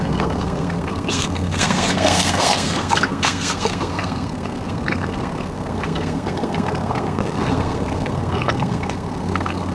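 Sandwich wrapper rustling and crinkling in the hands, loudest in a few bursts early on, with small clicks of eating between, over a low steady hum.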